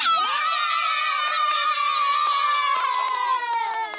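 Several children shouting and cheering together in one long held yell that slowly falls in pitch, with a few light taps underneath.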